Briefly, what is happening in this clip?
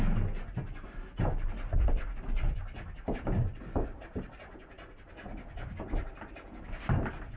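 Heavy panting breaths, with scattered sharp knocks and rustling throughout.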